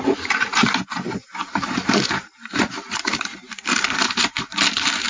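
A small cardboard box being opened by hand: irregular scraping and tearing of cardboard with crinkling of plastic wrapping, becoming more continuous in the last two seconds.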